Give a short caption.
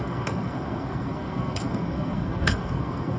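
Stainless steel chopsticks clinking lightly against each other and the paper bowl while picking up spaghetti: a few irregular clicks over a steady background hum.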